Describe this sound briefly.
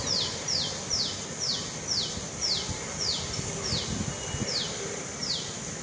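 A small animal calling.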